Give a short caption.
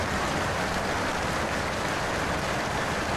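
Steady hiss of car tyres on rain-wet asphalt while driving, with no engine note standing out.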